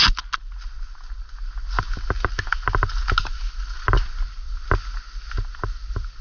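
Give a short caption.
Footsteps and twigs crackling underfoot while walking through a leafy thicket, with a steady low rumble.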